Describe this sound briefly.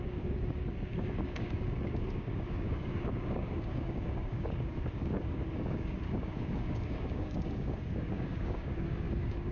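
Steady rush of wind over the microphone of a camera on a moving bicycle, with a faint hum of tyres rolling on the paved trail.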